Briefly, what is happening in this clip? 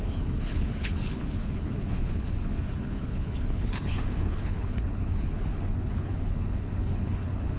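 Cabin noise of an intercity coach under way on a wet road: a deep steady engine hum with road rumble and tyre hiss.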